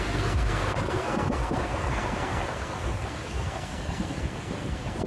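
Steady rushing noise of an automatic car wash, heard muffled from inside the car's cabin, slowly fading, with a few faint knocks.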